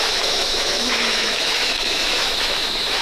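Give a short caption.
Whitetail deer stepping through dry leaf litter: irregular crunching steps and rustles, with a steady high-pitched whine underneath.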